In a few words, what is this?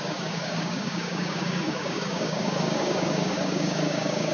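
vehicle engine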